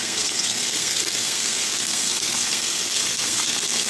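Sliced zucchini and yellow squash sautéing in canola oil in a hot skillet: a steady frying sizzle with faint crackles.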